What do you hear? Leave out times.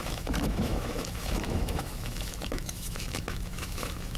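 Dried hearts of Chalkness gym chalk, made from only chalk and water, being crushed and crumbled.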